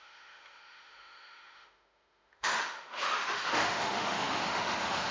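With the ignition on, a faint hum runs for about two seconds (the fuel pump priming). About two and a half seconds in, the 2016 Harley-Davidson Roadster's 1200 cc air-cooled V-twin is cranked and catches, then runs loudly at idle through its Vance & Hines aftermarket pipes.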